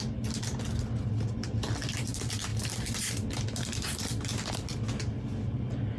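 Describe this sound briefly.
A trading-card pack wrapper being torn open and crinkled by hand.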